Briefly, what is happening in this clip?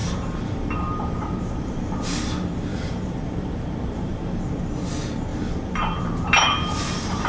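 Loaded steel barbell clanking against the power rack's metal hooks, several sharp ringing clinks.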